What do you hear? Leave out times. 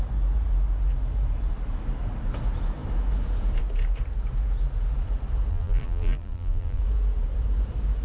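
Steady low rumble of a bicycle rolling over brick paving, picked up by a camera mounted on the bike, with a few brief clicks and rattles along the way.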